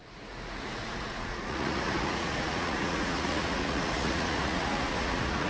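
A steady rushing noise fades in after a brief silence and then holds level.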